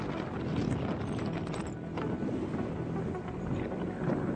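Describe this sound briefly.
Motorcycle engine running at a steady cruising speed, with wind buffeting the microphone.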